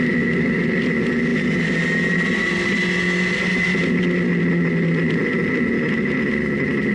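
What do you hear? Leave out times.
Sport motorcycle engine running at steady road speed, its pitch rising and falling a little with the throttle through the bends, with wind noise.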